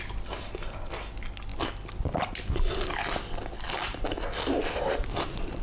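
Crunching and chewing of a mouthful of fresh lettuce leaves wrapped around papaya salad, with many small crisp crackles and one loud crunch about three seconds in.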